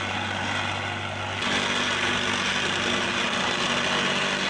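Engine-driven vibrating plate compactor running over freshly laid paving stones with no sand in the joints: a steady engine drone with a rattling haze, which steps up louder and brighter about one and a half seconds in.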